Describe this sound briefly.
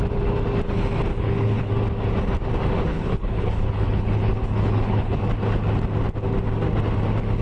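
Honda Gold Wing touring motorcycle cruising at a steady speed, its engine a steady drone under wind and road noise, heard from the rider's seat.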